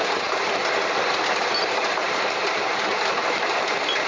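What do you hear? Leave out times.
Steady running noise of the 1883 Hunslet steam locomotive Lilian and its tender on the move, heard from the footplate: wheels running on the rails with light scattered clicks and rattles.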